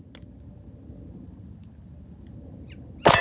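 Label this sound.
pistol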